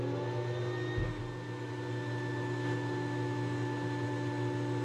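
Vacuum cleaner with a long extension tube running steadily while sucking water out of a boat's bilge. Its motor is still spinning up at the start, rising in pitch for about half a second before it settles.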